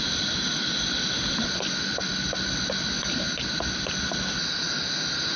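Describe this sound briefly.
Metal spoon clinking against a plate while stirring mustard powder and water into a paste.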